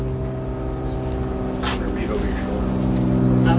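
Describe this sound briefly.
An engine or motor running with a steady low drone.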